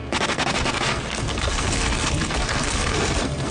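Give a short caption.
Rapid automatic gunfire.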